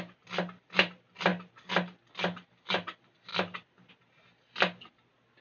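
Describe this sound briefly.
A cleaver slicing a whole onion on a cutting board.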